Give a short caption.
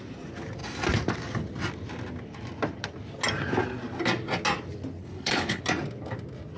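Irregular metal clicks and clinks, with a few sharper knocks, from hand tools working on the bolts of a car's left engine mount.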